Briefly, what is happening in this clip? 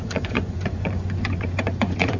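York rooftop HVAC unit running with a steady low hum. Sharp clicks and knocks come from its metal access-panel latches being turned and the panels pushed shut.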